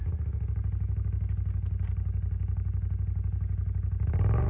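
A quad bike's engine running at low throttle with an even, fast pulse, then revving up about four seconds in as it is worked forward through deep snow.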